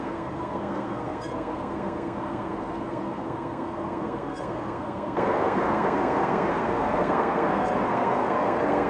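Research ship RRS James Clark Ross under way through sea ice: a steady hum of the ship's machinery under a constant hiss. About five seconds in it changes abruptly to a louder, steady rush of water and wind along the hull.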